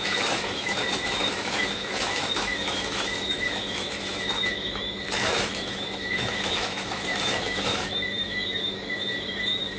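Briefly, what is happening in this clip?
Dry Jamaican water crackers being chewed: a few short crunches.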